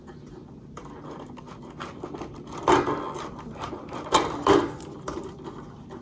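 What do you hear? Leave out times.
Plastic wire connectors and cables being pulled off the hash boards of an unplugged Bitmain Antminer L3+ miner.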